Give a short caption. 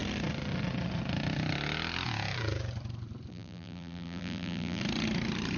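Symco minibike engines running hard around a dirt flat track, revving up and down as the bikes accelerate and pass.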